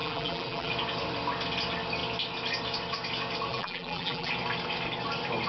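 Liquid running and dripping into a metal wash sink: a steady splashing trickle with scattered drips. A single sharp click a little under four seconds in.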